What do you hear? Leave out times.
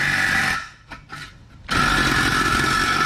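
Chinese-made cordless reciprocating saw cutting through 1.2 mm hollow square steel tube.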